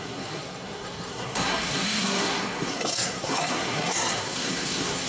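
Steady factory hall hum, then a run of metal clanks and scrapes, loudest about one and a half seconds in, as a metal carrier frame holding a bare V8 engine block is slid into a processing cabinet.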